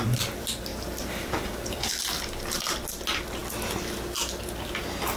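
Crisp fried Chinese takeout food being bitten and chewed: irregular crunches and crackles, the loudest clusters about one and a half and two and a half seconds in and another about four seconds in.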